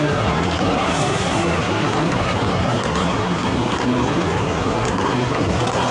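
Steady outdoor street noise of a busy seafront road: a low hum of passing traffic with general background bustle, no single event standing out.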